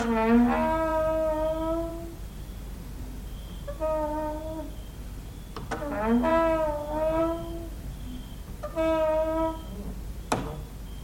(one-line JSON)
{"title": "Mladinska, Maribor, Slovenia - late night creaky lullaby for cricket/13/part 1", "date": "2012-08-22 00:04:00", "description": "cricket outside, exercising creaking with wooden doors inside", "latitude": "46.56", "longitude": "15.65", "altitude": "285", "timezone": "Europe/Ljubljana"}